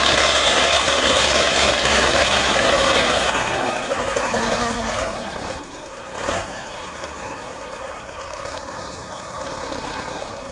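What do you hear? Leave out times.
Belarus MTZ 820.2 tractor's four-cylinder diesel engine running under load while pulling a reversible plough, growing louder as it comes closer.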